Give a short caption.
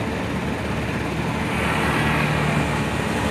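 Komatsu PC mini excavator's diesel engine running steadily under hydraulic work, with a few sharp knocks.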